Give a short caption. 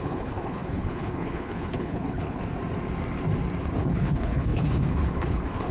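Odakyu 8000 series electric train running, heard from the driver's cab.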